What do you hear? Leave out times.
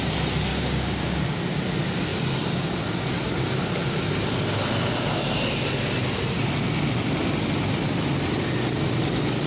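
Street traffic, mostly motorbikes with some cars, passing on a wet road in a steady stream.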